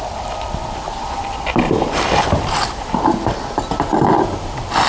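Handling noise from unpacking parts: a few scattered knocks and short rustling clatters as metal brackets and packing are moved in a cardboard box.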